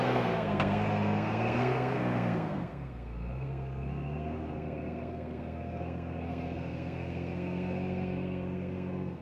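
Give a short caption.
Jeep Cherokee XJ recovery rig's engine revving hard under load as it tows a stuck Jeep out of deep sand on a strap, its pitch rising and falling with a rush of noise.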